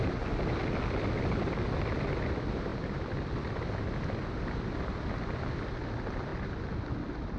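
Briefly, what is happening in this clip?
Car driving along a gravel road: a steady rumble of tyres on loose gravel mixed with wind noise, which changes little throughout.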